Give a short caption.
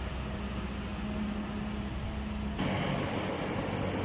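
Loaded lorry's diesel engine droning steadily as it drives away round the bend.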